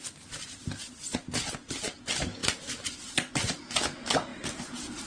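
A deck of cards being shuffled by hand: a faint, irregular run of soft card flicks and slaps, a few a second.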